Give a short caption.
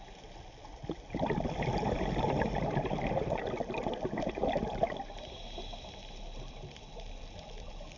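Scuba diver breathing through a regulator underwater.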